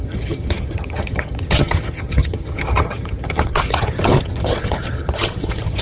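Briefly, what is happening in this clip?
Plastic packaging crinkling and tearing by hand as a DVD box set is handled, with irregular clicks and crackles.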